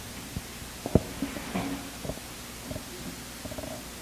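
Handling noise from a handheld microphone being lowered, with soft low thumps and rubbing and one sharp knock about a second in, over quiet room tone.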